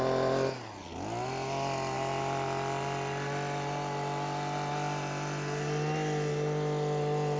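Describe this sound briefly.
Tanaka 34 cc two-stroke brush cutter engine running at high revs.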